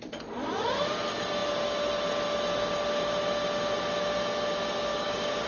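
Lathe spindle motor starting up: a faint whine rising in pitch for about a second, then running at a steady speed with an even hum and whine.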